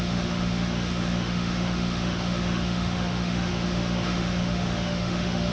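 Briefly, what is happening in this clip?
Steady mechanical hum, a low drone made of several even tones that does not change.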